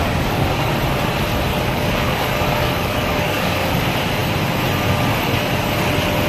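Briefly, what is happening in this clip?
DABA DBZS servo-driven label finishing machine with silkscreen and hot-foil units running: a steady mechanical hum and whir of rollers and drives, with a faint whine that comes and goes.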